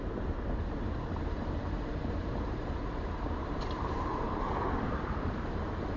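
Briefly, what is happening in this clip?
Car driving along a city street: a steady low rumble of engine and tyre noise.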